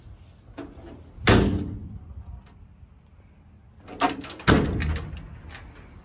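Metal compartment doors of a utility truck's service body being shut with two loud bangs about three seconds apart, the second preceded by a few lighter clicks.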